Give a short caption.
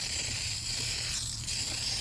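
In-ground irrigation sprinkler head spraying water, fed from a garden hose and running at low pressure.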